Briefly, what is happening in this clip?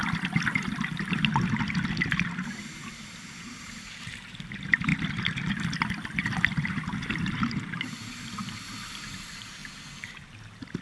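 Scuba regulator exhaust bubbles from a diver breathing underwater.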